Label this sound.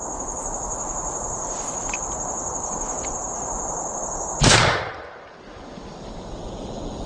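shotgun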